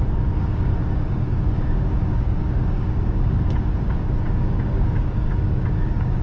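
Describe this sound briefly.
Steady drone of a semi-truck's diesel engine and road noise, heard from inside the cab while driving at a constant speed.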